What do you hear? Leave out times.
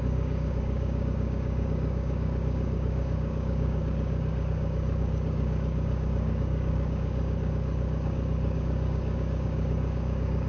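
SKG940A crawler drill rig's diesel engine running steadily while the drill mast is hydraulically lowered.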